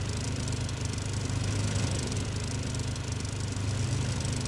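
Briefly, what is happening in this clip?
Snowmobile engine running steadily while riding along a snowy trail, with a steady low hum and a noisy rush over it.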